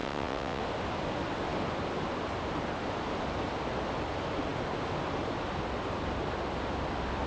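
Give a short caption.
River water pouring over a low dam.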